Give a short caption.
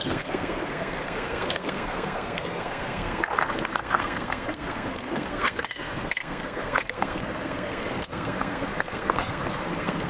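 A steady rushing hiss, like running water, with scattered light knocks and clinks.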